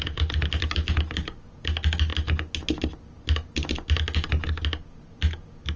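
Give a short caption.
Fast typing on a GamaKay (Womier) K66 mechanical keyboard with spray-lubed Gateron Red linear switches, set straight on the desk without a deskmat. Rapid runs of keystrokes with a low thud under each press, broken by several brief pauses.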